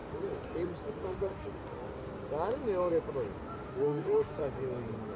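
Crickets trilling steadily, with shouting voices from players on the pitch, loudest about two to four seconds in.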